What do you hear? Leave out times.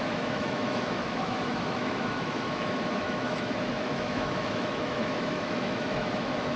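Steady mechanical din of a car assembly plant floor: an even hum of machinery and ventilation with a few faint steady tones.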